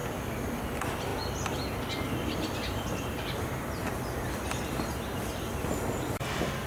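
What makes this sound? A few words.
outdoor ambience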